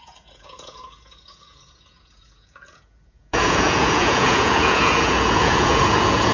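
Wine poured from a glass bottle into a flute glass: a faint trickle. About halfway through it cuts abruptly to loud, steady street noise that drops a little near the end.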